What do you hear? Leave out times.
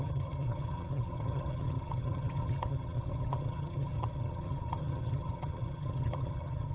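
Steady wind and road rumble picked up by an action camera mounted on a road bike being ridden up a climb, with a steady hum over it and faint scattered ticks.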